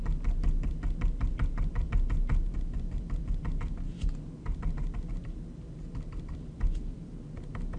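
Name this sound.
paintbrush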